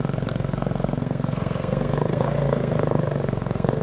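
Straight-piped 110cc Chinese quad engine running steadily while the quad wades half-submerged through a water hole, its air intake on a homemade snorkel. Water splashes around the machine.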